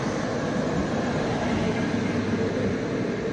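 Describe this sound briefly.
Rumble and clatter of trains on rails, heard from the door of a moving train.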